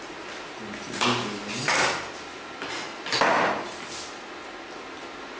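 Kitchen clatter: several knocks and clanks of cookware and utensils, the loudest about three and a half seconds in.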